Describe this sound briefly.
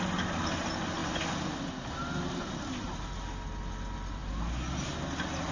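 Komatsu D85E-SS crawler bulldozer's diesel engine running steadily under load as the dozer pushes earth with its blade.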